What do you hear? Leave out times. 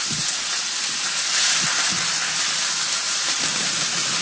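Beef steaks sizzling in a hot cast iron skillet as more steaks are laid in: a steady frying hiss, with a few faint knocks.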